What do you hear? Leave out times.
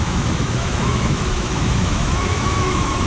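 Steady rush of water running down a water slide and its splash-out lane. Wind buffets the microphone.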